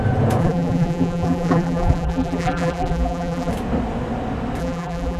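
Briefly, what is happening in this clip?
Toden Arakawa Line streetcar running, heard from inside the cab: a steady low rumble of wheels and running gear under a faint motor hum, with sharp clicks at irregular intervals.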